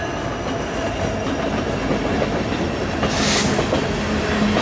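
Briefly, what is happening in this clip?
Diesel freight locomotive air horn blowing a crossing signal of four blasts: short, long, short and long.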